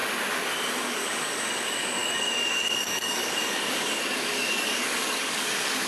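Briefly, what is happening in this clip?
PKP Intercity passenger coaches rolling steadily past along the platform. Wheels and bogies make a continuous rumble and hiss.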